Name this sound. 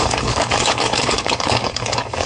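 plastic bag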